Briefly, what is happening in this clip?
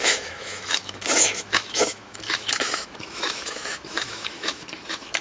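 Close-miked eating.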